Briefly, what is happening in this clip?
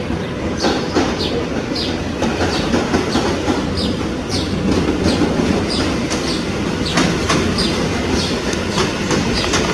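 EN57 electric multiple unit running into a station: its wheels click over rail joints and points, growing steadily louder as it approaches.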